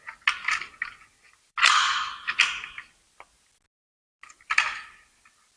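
Sharp plastic clicks and short rustles from a smoke detector and its packaging being handled: a few separate clicks, the loudest about one and a half seconds in, with quieter ones near the start and about four and a half seconds in.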